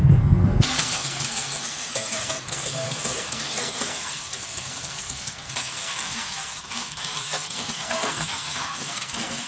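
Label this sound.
angle grinder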